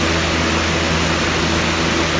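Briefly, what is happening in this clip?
Steady, even hiss with a constant low hum underneath, unchanging throughout.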